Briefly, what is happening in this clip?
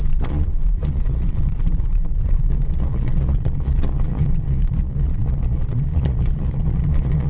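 Grob G103 Twin Astir glider on its aerotow takeoff roll across a grass airfield.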